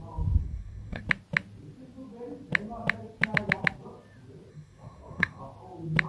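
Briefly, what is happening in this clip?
Typing on a smartphone's touchscreen keyboard: about eighteen sharp, irregular taps, some in quick runs.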